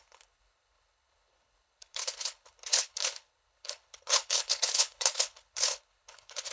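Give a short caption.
A 3x3 speedcube being turned fast: dense bursts of rapid plastic clicking and clacking, broken by short pauses.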